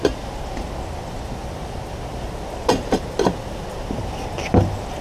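A few faint, sharp clicks and knocks of cookware and utensils being handled on a wooden table, over a quiet steady background.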